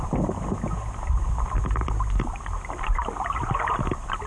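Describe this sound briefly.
Underwater sound picked up by a GoPro Session's microphone: a muffled, murky rumble of water with many scattered sharp clicks and knocks.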